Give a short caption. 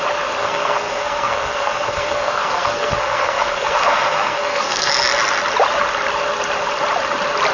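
Small waves lapping and gurgling against a sandy reservoir shoreline.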